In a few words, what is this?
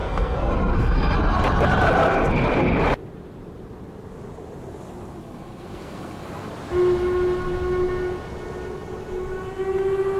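horn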